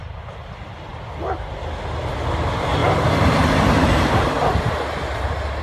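MÁV Bzmot diesel railcar passing close by: its diesel engine drone and wheel-on-rail noise grow louder, peak about three to three and a half seconds in as it goes past, then fade as it moves away.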